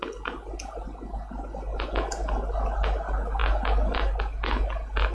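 Prying and working loose glued-in parts inside a cheap tablet: irregular small clicks and snaps over scraping, getting busier and louder from about one and a half seconds in.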